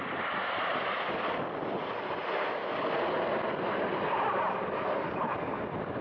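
Red Arrows formation of BAE Hawk T1 jets flying past, their jet engines making a loud, steady rushing noise.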